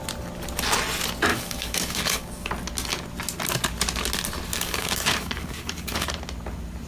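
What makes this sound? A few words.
plastic bag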